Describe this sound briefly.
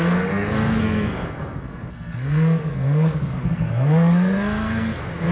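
Snowmobile engine running under throttle through deep powder, its pitch rising and falling with the throttle.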